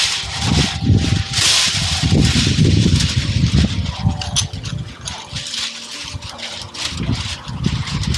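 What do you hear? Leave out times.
Metal parts of a bearing-press tool being handled: a new washer bearing, cup and nut clicking and rattling on a steel threaded rod as they are fitted and the nut is threaded on, with rustling handling noise in between.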